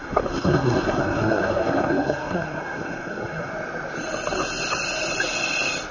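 A scuba diver breathing through a regulator. A bubbling exhale starts about half a second in and lasts a couple of seconds, then the hiss of an inhale begins about four seconds in.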